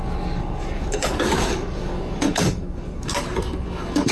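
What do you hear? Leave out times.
Kitchen cabinet drawers in a motorhome being pulled open and pushed shut one after another.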